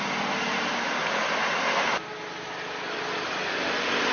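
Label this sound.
train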